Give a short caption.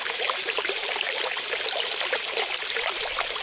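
Water trickling and bubbling: a steady fizz of many tiny crackles and pops, with no deep sound under it.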